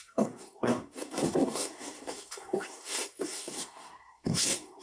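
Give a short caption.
Dog rolling and rubbing itself on the carpet, scuffling and pawing in short irregular bursts, with snuffling breaths.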